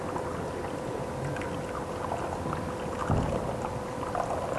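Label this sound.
pouring water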